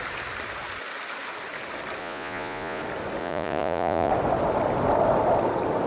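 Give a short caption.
Shallow river water running over rocks, a steady rushing.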